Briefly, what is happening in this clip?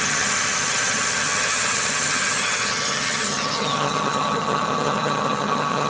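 Metal lathe running steadily.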